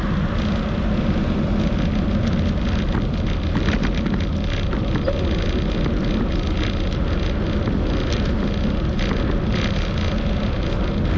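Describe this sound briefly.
Steady wind and road rumble on the microphone of a bicycle-mounted camera while riding, with scattered light knocks from the bike going over bumps.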